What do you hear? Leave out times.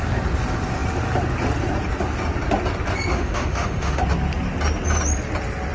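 Steady low rumble with scattered short clicks.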